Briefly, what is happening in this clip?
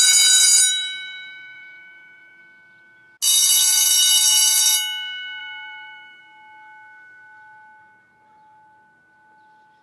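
School bell ringing for recess in two bursts.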